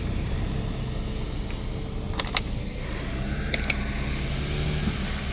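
Car engine idling, a low steady hum, with two pairs of sharp clicks, one about two and a half seconds in and one nearly four seconds in.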